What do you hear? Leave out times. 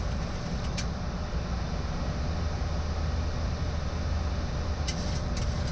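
Steady airliner flight-deck noise, a loud low rumble of airflow and engines. Over it come three runs of quick clicks as a knob on the glareshield autopilot panel is turned.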